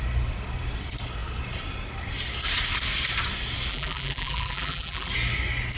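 Steady low rumble of background noise, with a few faint clicks and a soft hiss in the middle.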